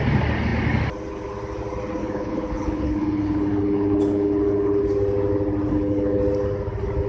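Ship's machinery and ventilation noise aboard a Ro-Ro passenger ferry: a loud rumbling rush cuts off abruptly about a second in, leaving a quieter steady hum with several held tones.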